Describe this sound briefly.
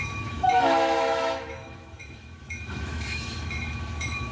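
CSX diesel locomotive horn sounding four blasts, long, long, short, long: the grade-crossing signal. The locomotive bell rings steadily in evenly spaced dings throughout.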